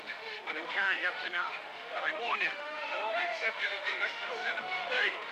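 Boxing crowd shouting and yelling, many voices overlapping into a steady din.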